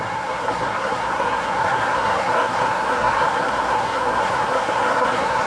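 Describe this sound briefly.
Steady background noise of an indoor pool hall: an even hiss with no distinct sounds standing out.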